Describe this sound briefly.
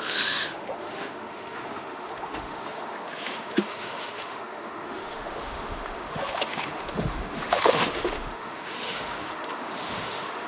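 Steady rushing of a fast-flowing river, with a few brief knocks and rustles.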